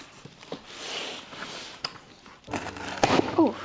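Box cutter slicing along the packing tape on a cardboard box, a soft hiss with small clicks, then the cardboard flaps being pulled open with louder rustling and scraping near the end.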